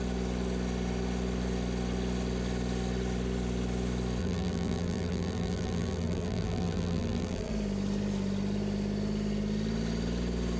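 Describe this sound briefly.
John Deere 332 garden tractor's Yanmar three-cylinder diesel running steadily while driving along.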